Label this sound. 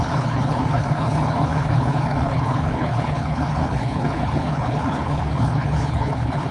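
outboard engine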